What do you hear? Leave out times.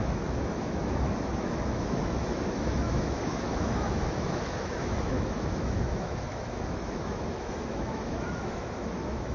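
Steady rushing of river whitewater in and below a rapid, heard from a raft.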